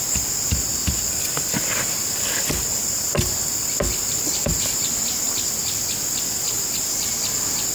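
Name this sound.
insects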